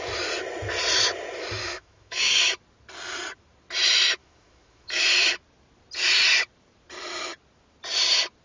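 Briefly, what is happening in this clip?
Barn owl chicks giving their rasping, snore-like hissing calls, the begging call of barn owl nestlings.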